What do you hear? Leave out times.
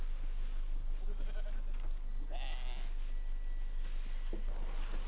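A flock of fattening lambs bleating several times.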